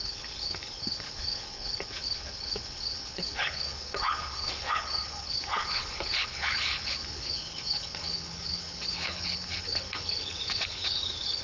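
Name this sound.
cricket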